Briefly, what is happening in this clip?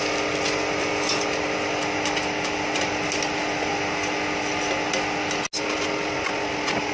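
Sparse light clicks and taps of a steel fan blade and screwdriver being handled, over a steady hum.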